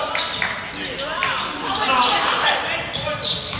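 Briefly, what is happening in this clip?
A basketball being dribbled on a hardwood gym floor during play, with many short sharp bounces. Indistinct voices of players and spectators echo in a large gymnasium.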